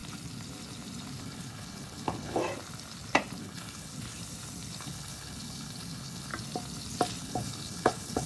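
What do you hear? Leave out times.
Salted mackerel pieces frying in hot oil in a wok: a steady sizzle that gradually grows louder.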